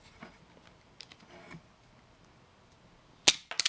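Automatic self-adjusting wire stripper (JX-1301) stripping the outer jacket off a two-core cable: faint clicks as the jaws are set, then a sharp snap about three and a half seconds in and two quicker clicks as the mechanism releases and pulls the jacket off.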